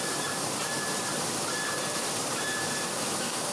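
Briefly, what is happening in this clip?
LVD Axel Linear 3015L 4 kW laser cutter cutting 1.3 mm galvanized steel sheet: a steady, loud hiss at the cutting head.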